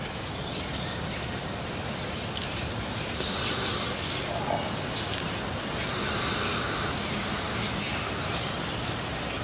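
Flock of common starlings in a pre-roost murmuration, faintly calling: scattered short, high whistles, many falling in pitch, over a steady outdoor hiss.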